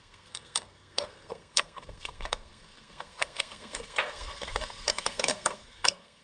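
Irregular metal clicks and clinks of a UMC CX drive-shaft coupler being handled and fitted onto a center pivot gearbox's output shaft. They stop about six seconds in.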